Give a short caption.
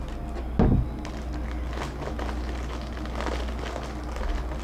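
Plastic wrapper of a baseball card rack pack being torn open and crinkled in the hands, scattered small crackles throughout.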